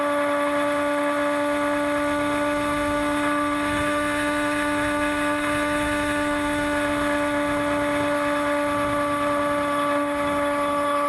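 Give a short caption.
Electric motor and pusher propeller of a HobbyKing Bixler RC glider, heard from on board the plane.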